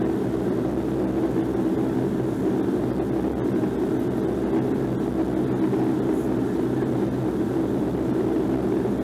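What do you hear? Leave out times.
Bombardier Q400's Pratt & Whitney PW150A turboprops running at high power, heard from inside the cabin as a loud, steady propeller drone with engine hum, as on a takeoff roll.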